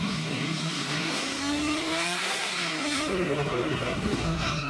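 Twin-turbo LSX V8 of a 1969 Camaro revving up and down, then pulling hard under full-throttle acceleration. The sound changes about three seconds in to the car's cabin, where a high whine comes in and slowly falls in pitch.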